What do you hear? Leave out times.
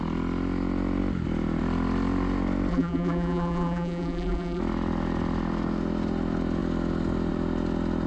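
An engine running.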